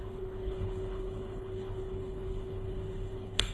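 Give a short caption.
A small precision screwdriver working a screw in a metal lens barrel.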